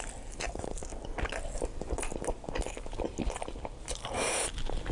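A person biting into and chewing a sope, a fried masa cake, with many small crisp crunches; a brief hiss about four seconds in.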